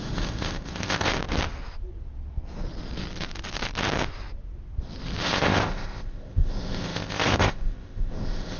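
Makeup brush swept across an iPad's microphone in slow strokes, about one every one to two seconds, each a soft rush of noise with quiet gaps between.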